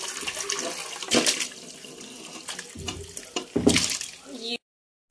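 Country-chicken curry being poured from one metal vessel into a larger metal pot: liquid pouring and splashing, with louder splashes about one and three and a half seconds in as chicken pieces slide in. The sound breaks off for a moment near the end.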